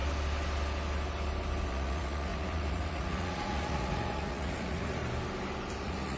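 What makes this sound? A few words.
excavator engine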